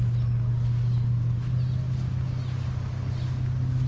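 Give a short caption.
An engine running with a steady low hum.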